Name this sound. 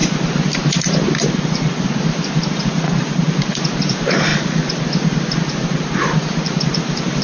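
clicks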